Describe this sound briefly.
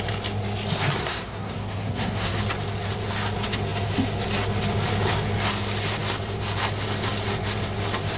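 Continuous crinkling and crackling as hands in plastic gloves press and dab resin-wet 1708 biaxial fiberglass cloth into place, working the air out of the layup. A steady low hum runs underneath.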